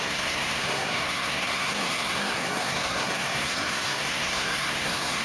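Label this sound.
truck engine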